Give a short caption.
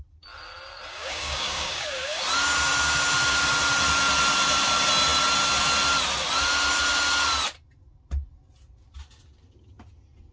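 Cordless drill boring into a bark-covered cherry log.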